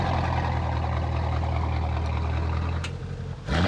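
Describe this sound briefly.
Audi RS6 Avant's twin-turbo V8 idling steadily soon after a cold start.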